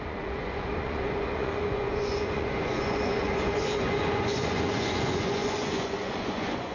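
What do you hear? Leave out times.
Freight train of tank wagons hauled by an EH500 electric locomotive running close by, loud.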